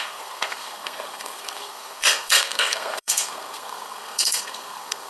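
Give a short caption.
Click-type torque wrench breaking over at 10 Nm as the camshaft housing bolts are tightened in turn.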